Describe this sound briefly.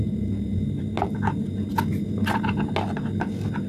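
A metal spoon clicking and tapping against a plastic bowl while sauces are spooned in, in scattered irregular taps with two sharper knocks, over a faint steady hum.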